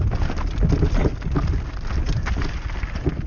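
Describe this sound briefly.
Mountain bike rattling down a rocky, loose-stone trail: tyres crunching over gravel and rocks with a quick run of knocks and clatters from the bike, under steady wind rumble on the microphone.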